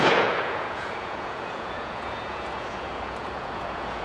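A pitched baseball smacking into its target: one sharp, loud pop right at the start, with a reverberant tail fading over about a second in the indoor bullpen.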